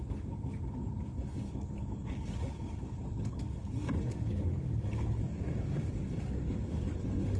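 Low steady engine rumble, with one sharp knock about three and a half seconds in.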